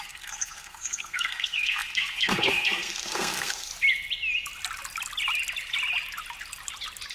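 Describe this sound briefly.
Small stream of water trickling and pouring.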